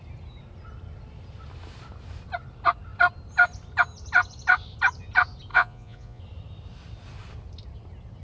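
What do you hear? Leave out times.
Wild turkey yelping.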